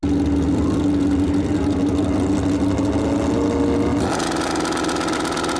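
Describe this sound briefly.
Drag-racing motorcycle engines held at a steady high rev.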